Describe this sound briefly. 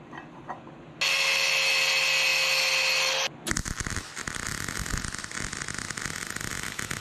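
Arc welding steel.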